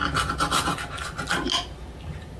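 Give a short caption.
Knife cutting a yellow capsicum (bell pepper) on a cutting board: faint, irregular taps and scrapes of the blade.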